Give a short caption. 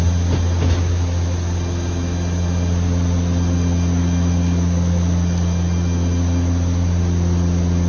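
Antonov An-26's twin turboprop engines and propellers droning steadily, a loud low hum with even overtones.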